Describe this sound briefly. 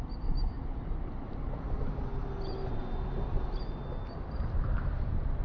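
Wind buffeting the microphone: a steady low rumble.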